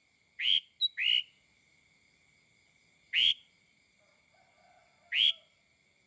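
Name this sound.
bulbul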